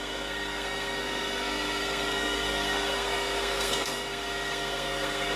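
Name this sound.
espresso machine pump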